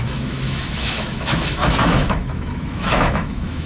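A large cloth blanket rustling as it is dragged out of a packed storage unit, with two loud swishes, about two and three seconds in, over a low steady rumble.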